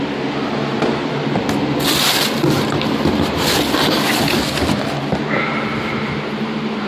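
Packaging being handled: rustling, crinkling and light knocks of cardboard-and-plastic action-figure boxes and the wrapping in a shipping carton, in irregular clusters, busiest in the first half. A faint steady high whine joins a low room hum near the end.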